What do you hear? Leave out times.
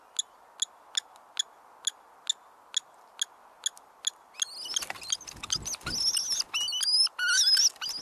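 Common kestrels calling: drawn-out whining calls.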